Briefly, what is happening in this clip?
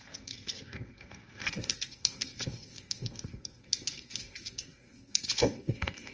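A cat and a puppy play-fighting on a cork floor.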